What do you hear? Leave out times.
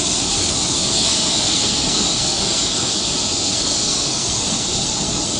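Ocean surf breaking and washing up a beach.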